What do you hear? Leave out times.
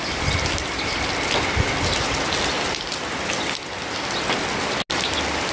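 Steady rain falling, a dense patter of many individual drops striking close by.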